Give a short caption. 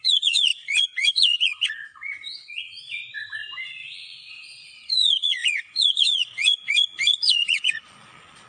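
Oriental magpie-robin (kacer) calling loud and hard: three bursts of rapid, sweeping up-and-down whistled notes.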